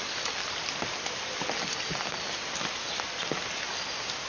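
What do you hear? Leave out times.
Steady rain falling on a pond and the foliage around it, an even hiss with many scattered drop ticks.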